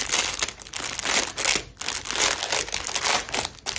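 Wrapping crinkling and rustling as a package of cross-stitch fabric is opened by hand, in an irregular run of crackles with a short pause about two seconds in.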